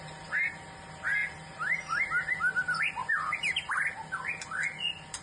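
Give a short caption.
Caged songbirds singing: quick runs of short whistled notes that sweep up and down.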